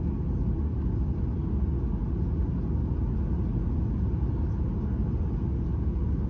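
Steady low rumble of a Boeing 737-8 MAX heard from inside the passenger cabin: engine and airflow noise.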